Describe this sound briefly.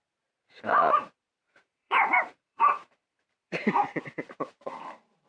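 Small dogs barking.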